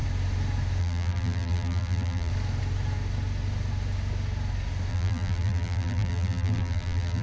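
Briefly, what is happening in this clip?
Side-by-side UTV engine running steadily at low speed, heard from the driver's seat.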